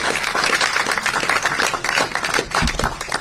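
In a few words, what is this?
applause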